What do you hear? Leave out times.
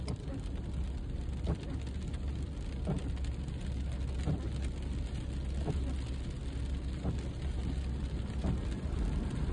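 Rain on a car's windshield heard from inside the cabin while driving on a wet road, over a steady low road-and-engine rumble.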